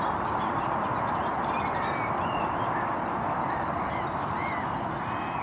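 Wild birds singing: a rapid high trill and short whistled phrases over a steady background hiss.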